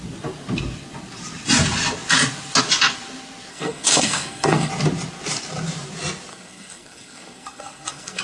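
Clothes rustling and objects knocking on a wooden shelf as someone rummages through it by hand, with a few sharp clicks and knocks about two to four seconds in and lighter handling near the end.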